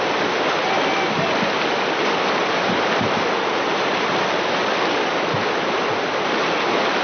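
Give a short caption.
Steady rush of river whitewater churning through a rapid and its standing wave.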